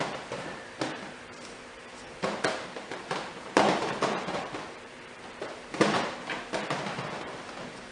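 Puppies playing rough, tumbling and bumping into the wire-panel playpen: a string of irregular knocks and rattles of the metal grid, the loudest about halfway through and again near the end.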